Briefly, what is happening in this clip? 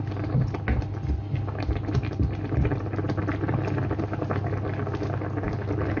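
Curry broth bubbling at a boil in a wok.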